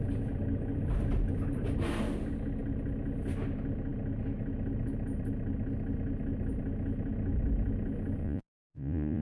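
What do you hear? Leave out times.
Interior sound of a Mercedes-Benz Citaro bus on the move: its OM457LA straight-six diesel engine running.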